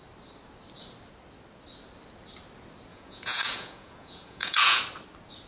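Aluminium soft-drink can's pull tab cracking open: a sharp click with a short hiss of escaping gas, then a second, louder crack and hiss about a second later. Heard through an action camera's waterproof housing.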